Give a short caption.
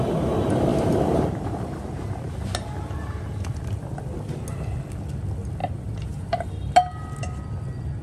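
Puffer fish sour soup cooking in a wok on a gas burner.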